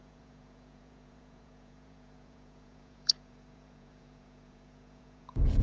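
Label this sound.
car interior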